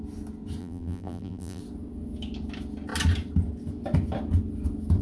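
Hands gathering and pressing biscuit dough scraps together on a granite countertop: faint rustling, then from about three seconds in a series of soft thuds as the dough is patted down.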